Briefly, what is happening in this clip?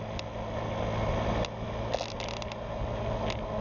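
Honda Ruckus scooter engine running under way.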